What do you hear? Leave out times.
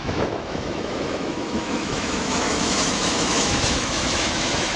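Airbus A340-600 on final approach passing low overhead, its four Rolls-Royce Trent 500 engines at approach power.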